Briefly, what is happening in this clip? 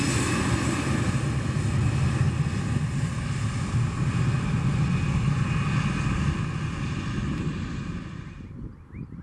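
Airbus A320-family twin-jet engines on the runway, a steady engine whine and rumble.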